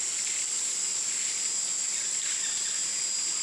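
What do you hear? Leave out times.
Night insects, crickets among them, trilling steadily in a continuous high-pitched chorus, with faint scattered chirps.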